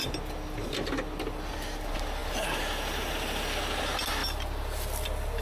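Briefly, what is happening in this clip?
A heavy rotator tow truck's diesel engine runs steadily with a low rumble, under metal clinks and rustling as chains and rigging are handled through brush.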